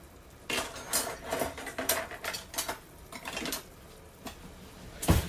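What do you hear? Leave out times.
Kitchen utensils clattering and scraping against a pot and dishes in a run of quick clicks.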